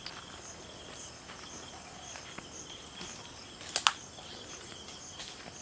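Steady, high-pitched insect chorus trilling, with two sharp clicks about four seconds in.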